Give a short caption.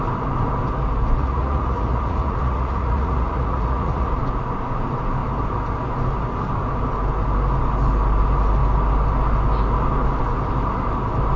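Road and engine noise of a car driving at city speed, heard from inside the cabin: a steady rumble with a constant hum running through it.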